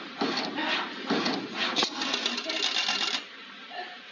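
Channel letter CNC bending machine at work: metallic clicking and clattering in short bursts, with a dense run of rapid clicks in the middle, a quieter spell, then a sharp clack near the end.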